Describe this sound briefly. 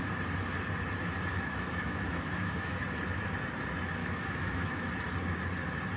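Glory hole furnace burner running at full fire: a steady low noise with a fainter, even whine above it.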